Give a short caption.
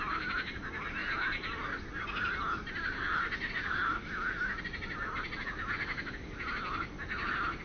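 A chorus of many frogs calling, rapid pulsed calls overlapping without a break, over a steady low background noise.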